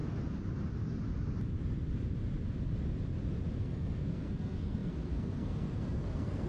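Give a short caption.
Rough surf washing on a beach, with wind buffeting the microphone: a loud, steady noise with no distinct events.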